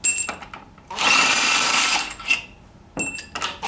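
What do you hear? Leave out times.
Small cordless impact gun spinning out a BMW N54's bedplate bolts, which were already broken loose with a breaker bar.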